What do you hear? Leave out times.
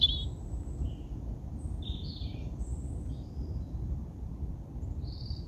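European robin singing.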